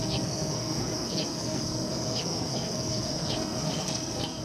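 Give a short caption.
A steady high-pitched drone of insects, with scattered short sharp clicks throughout.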